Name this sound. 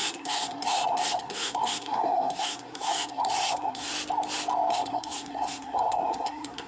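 spray bottle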